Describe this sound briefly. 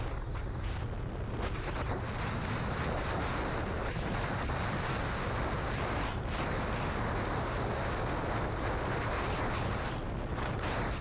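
Heavy wind buffeting the microphone of a moving motorcycle: a loud, steady rumbling rush.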